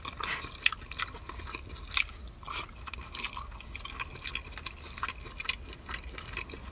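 A person chewing food, with irregular small clicks and smacks of the mouth.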